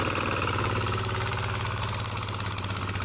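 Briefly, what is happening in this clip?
Two-wheel walking tractor's single-cylinder diesel engine running steadily with a low, rapid chug while under load, pulling a trailer loaded with cassava over rough field soil.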